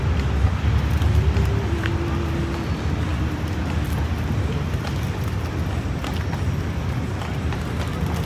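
Outdoor city ambience: a steady low rumble of road traffic with scattered faint clicks, and a faint held tone that steps down in pitch about one and a half seconds in.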